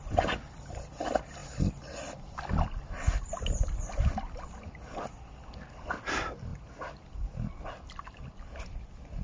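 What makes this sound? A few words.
dog splashing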